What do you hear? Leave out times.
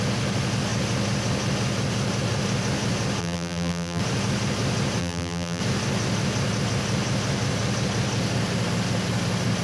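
Truck engine idling steadily with a low, even hum.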